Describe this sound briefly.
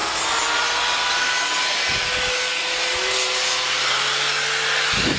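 Angle grinder running against a carved wooden sculpture, grinding and smoothing the wood: a steady high motor whine over rough rasping noise, its pitch wavering slightly.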